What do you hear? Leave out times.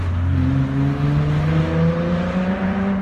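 Infiniti G35 coupe's 3.5-litre V6 through the stock exhaust with the muffler deleted, accelerating away.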